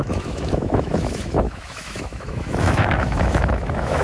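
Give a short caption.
Wind blowing hard across the microphone in uneven gusts, with a low rumble, over the wash of shallow sea water.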